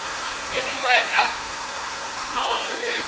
Tufo, Avellino, Italy - past tracs
The recording was made on the train between Benevento and Avelino, from its stations and surrounding landscapes. The rail line was shut down in October 2012.
21 July 2012, 13:55